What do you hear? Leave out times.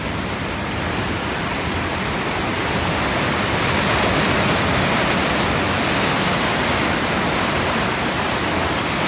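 Atlantic Ocean surf.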